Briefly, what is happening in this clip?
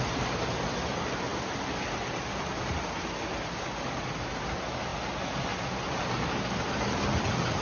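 Several vintage tinplate model electric trains running on metal track: a steady rattle and hum of wheels and motors. It swells.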